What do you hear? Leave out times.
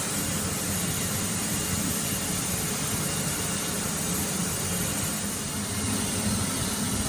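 Steady, loud industrial machinery noise with a strong hiss.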